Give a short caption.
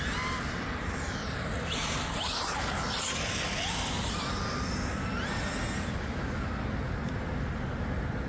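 Traxxas Ford F-150 Raptor R RC truck driving on its stock gearing.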